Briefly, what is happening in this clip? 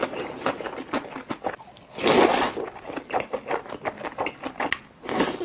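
Close-up eating sounds of black bean noodles (jjajangmyeon).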